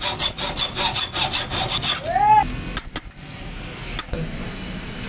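Hand hacksaw cutting a steel shock-absorber tube held in a vise, in quick, even rasping strokes that stop a little over one and a half seconds in. A few sharp metallic clicks follow.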